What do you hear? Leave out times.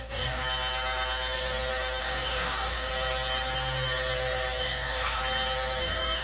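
Hand-held electric stick blender running steadily with a whirring hum while blending goat's milk lotion in a stainless steel pot.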